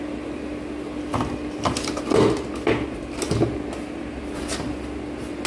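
A dental-chair solenoid valve clicking as 30 V DC is touched to its coil wires, the plunger snapping over with each make and break of contact: a run of sharp clicks, the loudest about two seconds in, over a steady low hum.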